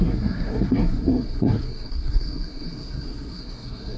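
A steady, high-pitched insect trill, crickets or similar, with a few faint knocks in the first couple of seconds. The trill breaks off near the end.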